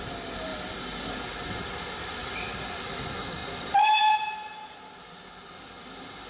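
Steam whistle of BR Standard Class 4MT tank locomotive No. 80072, one short blast about three and a half seconds in, over a steady background hiss.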